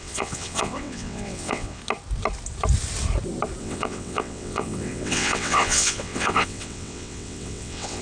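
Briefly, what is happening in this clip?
Kitchen knife chopping through button mushrooms onto a wooden board.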